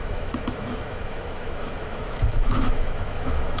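A few faint, sharp clicks from operating a computer: a pair about half a second in, then several scattered clicks in the second half.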